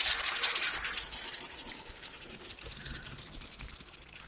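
Water poured into a hot pan of stuffed brinjal curry: a loud hiss as it hits the hot oil and masala, fading after about a second and a half into a soft, steady sizzle as the curry simmers.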